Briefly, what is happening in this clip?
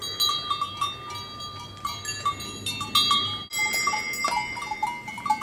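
Several cowbells on grazing cows clanking and ringing irregularly, bells of different pitches overlapping. The mix of bells changes abruptly several times.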